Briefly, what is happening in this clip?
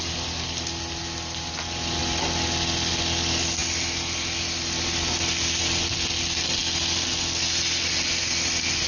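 Whole chickens sizzling on a perforated grill pan over a charcoal grill.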